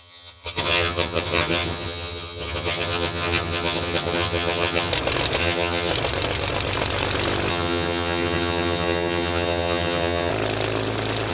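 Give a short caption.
Lancair Legacy's six-cylinder piston aircraft engine starting.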